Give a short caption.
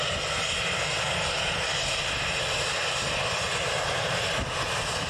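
Airbus A320 jet engines at taxi power as the airliner rolls past.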